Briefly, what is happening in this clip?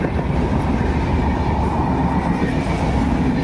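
Passenger train coaches running past close by at speed: a steady rumble with rapid clatter of the wheels over the rails.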